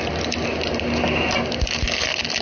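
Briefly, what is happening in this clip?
Foil wrapper of a trading-card booster pack being torn open and crinkled by hand.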